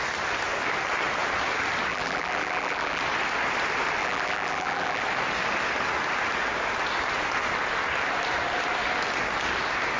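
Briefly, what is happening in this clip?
Audience applauding.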